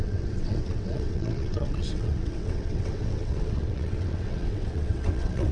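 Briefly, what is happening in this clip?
Steady low rumble aboard a ship working in very rough sea, with indistinct voices faint underneath.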